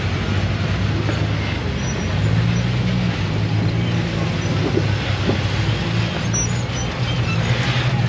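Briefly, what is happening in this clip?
Off-road rock crawler's engine running and revving unevenly, its pitch stepping up and down, over a constant hiss.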